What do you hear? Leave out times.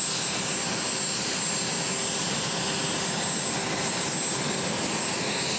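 A VH-3D Sea King helicopter's twin turboshaft engines run with its rotors turning on the ground, giving a steady high turbine whine over a constant rushing noise.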